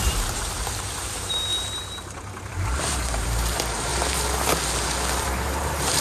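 Nissan Patrol Y60 off-roader's BMW M57 diesel engine running with a steady low drone that sets in about three seconds in, with wind on the microphone and a few light knocks.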